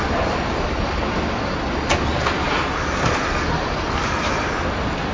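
Steady outdoor rumble and hiss at a high open lookout: wind buffeting the microphone over distant town traffic, with a few faint clicks about one and a half to three seconds in.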